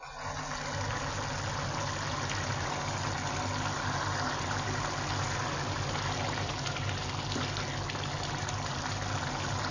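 Urad dal simmering in oil in a pan on low heat, a steady bubbling sizzle, with a low steady hum beneath it.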